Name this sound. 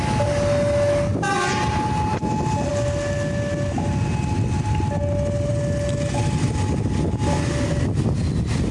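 level crossing alarm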